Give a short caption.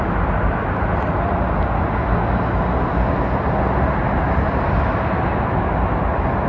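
Steady urban ambience: a constant low hum of distant road traffic across the city, with no single sound standing out.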